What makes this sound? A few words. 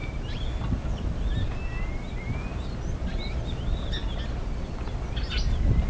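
bird flock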